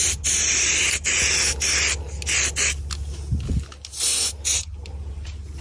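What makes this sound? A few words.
spray paint can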